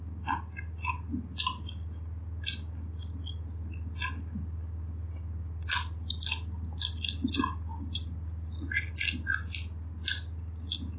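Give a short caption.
Close-miked chewing and biting of pan-fried gyoza with browned, crisp bottoms: irregular crunches, wet mouth clicks and smacks. A steady low hum runs underneath.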